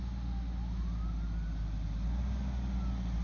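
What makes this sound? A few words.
siren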